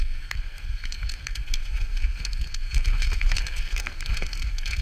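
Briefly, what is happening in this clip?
Mountain bike rattling and clattering over a rough trail, with frequent sharp clicks and knocks over a continuous low rumble of the ride and wind on the rider's camera microphone.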